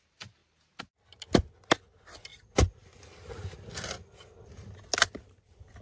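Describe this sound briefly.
Wooden digging pole striking and prying into stony soil at the bottom of a pit, with loose earth and pebbles crumbling and trickling down.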